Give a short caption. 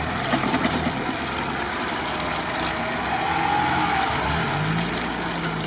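A 4x4 SUV's engine revving up and down as it drives through a deep muddy rut, tyres churning mud and splashing through water.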